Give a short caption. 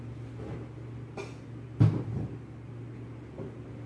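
Several sharp knocks over a steady low hum.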